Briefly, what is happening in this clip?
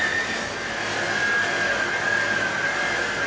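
Vevor electric metal polisher with an abrasive stripping wheel whining steadily as it grinds old paint off an aluminum truck cab panel.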